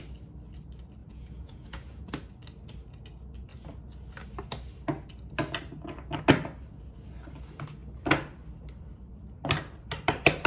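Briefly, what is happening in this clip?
A tarot deck being shuffled by hand and cards handled and set down on a table: irregular snaps and taps.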